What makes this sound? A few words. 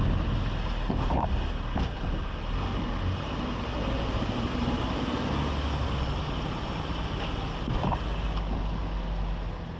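car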